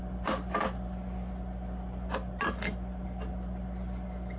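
Metal jar lids clicking against each other and the tabletop as they are picked up and handled. There are two clusters of sharp taps: two about half a second to half a second in, and three more around two to two and a half seconds in.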